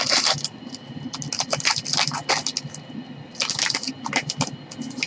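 Crinkling and rustling of a foil hockey-card pack wrapper handled by gloved hands, in several short spells of crackling.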